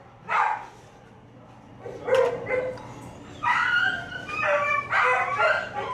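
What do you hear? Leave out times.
Dog barking in quick runs of short barks.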